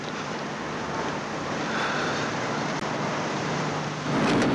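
Car and street traffic noise: a steady rush that grows louder, with a low engine hum coming in about four seconds in.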